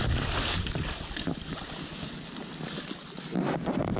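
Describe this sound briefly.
Splashing steps and swishing brush in a shallow marsh as a small aluminium jon boat is hauled through the water to the bank.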